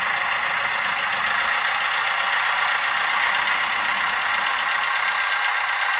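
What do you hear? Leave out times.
Model Fowler diesel shunter in O gauge running steadily as it shunts tank wagons: an even, thin mechanical engine sound with several steady tones, heard as from a small speaker.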